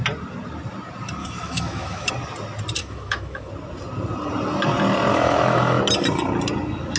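Irregular light metallic clicks and taps of a wrench working the bolts of a new water pump on an Isuzu 4JA1 diesel engine, over a steady low hum. A broad swell of background noise rises and fades about four and a half to six and a half seconds in.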